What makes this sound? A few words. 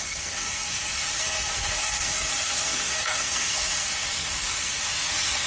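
sizzling meat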